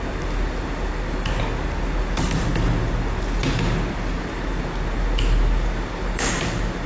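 Computer keyboard keys clicking as text is typed: about ten separate keystrokes at irregular spacing, the sharpest one near the end, over a low steady hum.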